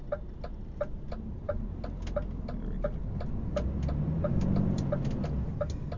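Turn indicator ticking in an HGV cab, about three even clicks a second, over the low running of the truck's diesel engine, which swells about four seconds in.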